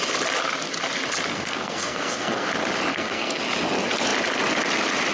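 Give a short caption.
Mountain bike rolling along a dirt and gravel trail.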